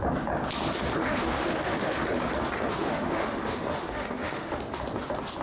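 An audience applauding, the clapping thinning out near the end.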